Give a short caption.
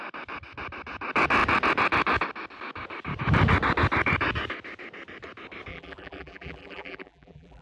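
P-SB7 spirit box sweeping through radio frequencies: a rapid, choppy stream of static and clipped radio-voice fragments, with louder stretches.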